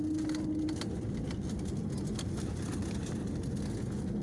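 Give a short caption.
Steady low rumble heard inside a jet airliner's cabin as it rolls at speed along the runway: jet engine noise and wheel rumble.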